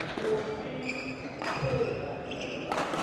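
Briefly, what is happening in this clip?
Badminton shoes squeaking on the court floor, with a few sharp knocks of racket hits on the shuttlecock and footfalls.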